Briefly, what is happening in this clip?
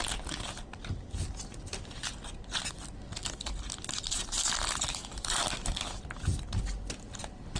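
Cellophane trading-card pack wrappers crinkling and tearing as packs are opened and cards handled.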